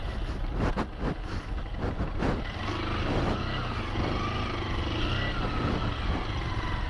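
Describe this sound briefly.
Motorcycle riding along a sandy dirt track, recorded on a helmet-mounted camera: the engine runs under heavy wind rumble on the microphone.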